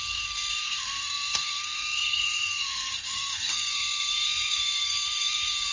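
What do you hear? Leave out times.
Small LEGO micromotor running on track power through the pickup, a steady high whine with overtones that dips briefly in pitch several times, as if the motor momentarily slows.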